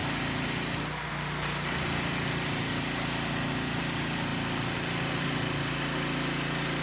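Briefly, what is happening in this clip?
Choke-started gasoline engine of a hot-water pressure washer running steadily, driving the pump.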